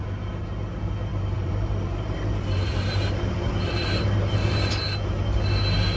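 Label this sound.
bench grinder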